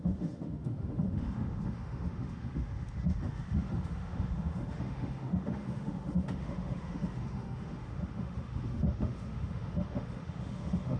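Alpine coaster sled running on its steel tube track: a steady low rumble of the wheels on the rails, with irregular clunks and knocks as it passes over the track joints and supports.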